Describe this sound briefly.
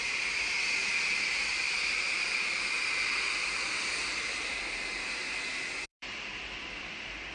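CNC gantry oxy-fuel cutting torch hissing steadily as it cuts steel plate, an even loud hiss with a high whistling edge.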